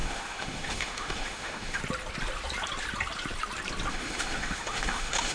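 A woodland brook trickling and babbling over stones, a steady faint rush of water with a few small clicks, and a couple of sharper clicks near the end.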